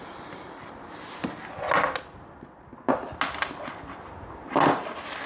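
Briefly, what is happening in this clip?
Handling noise close to the microphone: a few knocks, clicks and rubbing sounds as a hand moves past it on the wooden desk.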